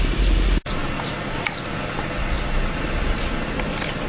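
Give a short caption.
Low rumble.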